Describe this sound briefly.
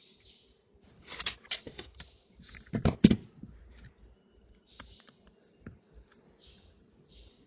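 Small clicks and taps of phone parts being handled on a silicone repair mat, as an iPhone 11 display assembly is lifted, turned and fitted back to the frame.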